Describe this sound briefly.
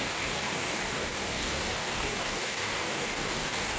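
Steady heavy rain falling on coconut palms and broadleaf tree foliage.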